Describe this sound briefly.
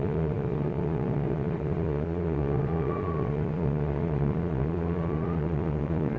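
Renault PR112 city bus driving, heard from inside the front of the cabin: the steady drone of its diesel engine and road noise.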